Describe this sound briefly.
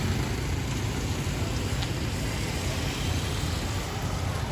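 Road traffic: motorbike and car engines running past at a junction.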